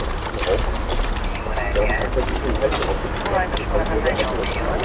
the sound of a hungarian taxi radio receiver and cash machine
international city scapes and social ambiences
Magyarország, European Union